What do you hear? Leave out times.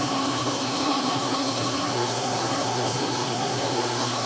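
Metal lathe coming up to speed and running steadily while a large twist drill in the tailstock chuck bores into the spinning metal workpiece.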